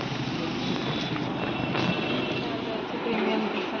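Steady street background noise of road traffic, with faint voices and a single sharp click about two seconds in.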